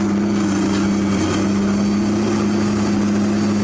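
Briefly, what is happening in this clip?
Komatsu PC200 hydraulic excavator's diesel engine running steadily as the machine digs out logs and mud.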